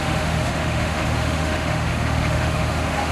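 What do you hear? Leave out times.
Tractor engines idling steadily, the low engine note shifting in pitch a few times.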